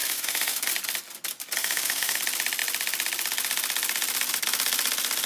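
IBM Memory Typewriter Model 50 typeball (Selectric-type) mechanism printing. It starts with an uneven burst of strikes, then about one and a half seconds in settles into a fast, even run of strikes lasting about four seconds as it types a line of letters and digits, and stops suddenly near the end.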